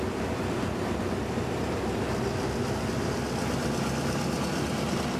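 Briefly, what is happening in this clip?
Hitachi 8FA-36C diesel-electric locomotive's diesel engine running steadily at close range.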